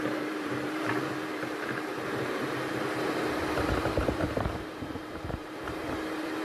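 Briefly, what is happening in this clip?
Kenwood electric hand mixer running steadily, its beaters whisking egg whites in a plastic bowl as they froth up toward a meringue.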